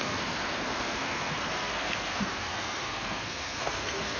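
Steady rush of small waves breaking and washing up a sandy beach, an even, continuous noise, with one faint brief tap a little past halfway.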